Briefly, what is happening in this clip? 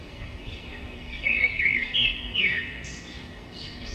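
Birds chirping.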